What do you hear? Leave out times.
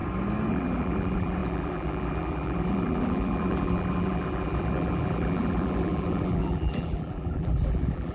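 Mack LR front-loader garbage truck running.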